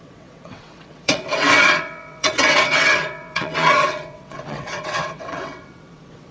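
Metal spatula scraping the bottom of a cast iron skillet to gather leftover stuffing: four rasping strokes starting about a second in, with a metallic ring, the last ones softer.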